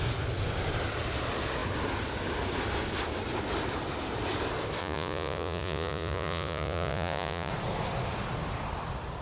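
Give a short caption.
Boeing 737-800 (BBJ2) with CFM56 turbofan engines passing on landing approach: a steady rush of jet noise with a faint high whine that bends in pitch.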